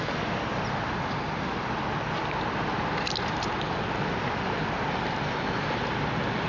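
Steady low rumble of background noise, with a few faint clicks about three seconds in.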